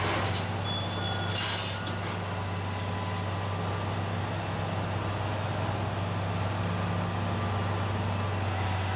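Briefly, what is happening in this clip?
Komatsu PC1250 demolition excavator's diesel engine running steadily with a low drone, while metal and concrete debris clink and scrape under the machine's work.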